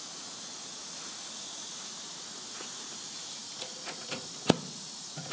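Steady hiss in the background, then a few small metal clicks and one sharp clank near the end as the latch handle on the smoker's steel firebox door is worked open.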